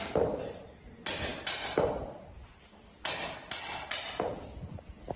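Hammer knocking a blade through the edge of a horse's hoof wall to trim the overgrown hoof. There are about ten sharp knocks, coming in twos and threes with short pauses between.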